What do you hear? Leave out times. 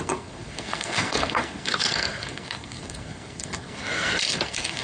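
Light clicks and small metallic clinks from a miniature cannon being handled and set up by hand, scattered and irregular.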